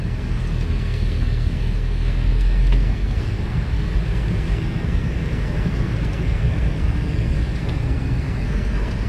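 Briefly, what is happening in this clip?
Car cabin noise while driving: a steady low rumble of engine and tyres on the road, heard from inside the vehicle, swelling slightly now and then.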